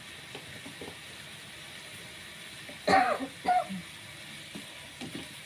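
Bitter melon stir-frying in a pan with a steady sizzle. About three seconds in, a person coughs twice, the loudest sounds.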